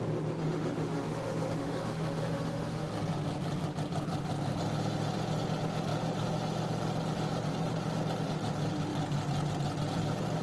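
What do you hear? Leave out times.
Matech Ford GT GT1 race car's V8 idling steadily while warming up. The pitch wavers slightly with a few small blips of the throttle.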